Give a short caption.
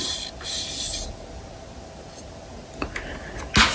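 A cordless circular saw being handled.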